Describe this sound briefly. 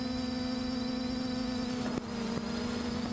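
Quadcopter drone's motors and propellers humming steadily, picked up by its own onboard camera along with wind noise on the microphone.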